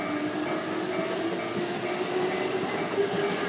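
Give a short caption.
Japanese level-crossing warning bell ringing in a steady repeating pattern.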